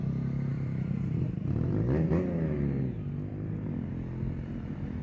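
An engine running steadily close by, its pitch rising and then falling again about two seconds in, as when a motor vehicle passes or revs.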